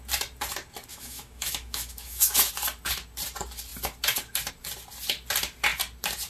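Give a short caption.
A deck of cards being shuffled in the hands: a run of soft, irregular card clicks and slaps.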